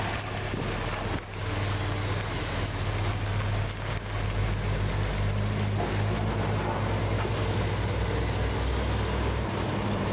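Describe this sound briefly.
Diesel engines of a tracked excavator and a tipper truck running, with concrete rubble crunching and clattering as it is loaded.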